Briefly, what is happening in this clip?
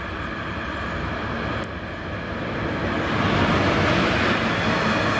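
A freight train passing.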